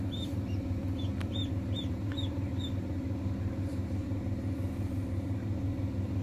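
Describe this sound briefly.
Steady low hum of an incubator's motor and fan.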